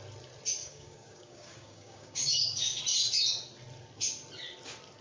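Birds chirping in short bursts: one brief chirp, then a run of chirps lasting about a second, then a few more single chirps near the end.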